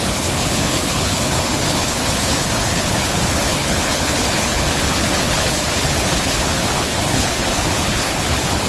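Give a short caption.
Rain-swollen mountain stream and waterfall rushing, a steady dense noise of water.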